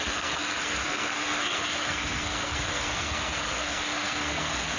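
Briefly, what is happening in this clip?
Small artificial waterfall splashing into a rock pond: a steady rush of falling water, growing gradually louder.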